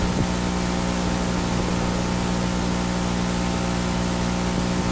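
Steady electrical hum with a row of even overtones under a constant hiss: the background noise of an old film soundtrack.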